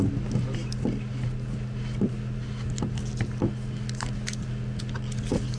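Scattered light clicks and taps from handling a power cable as it is pushed through the plastic motor housing of a car tyre compressor, over a steady low hum in the background.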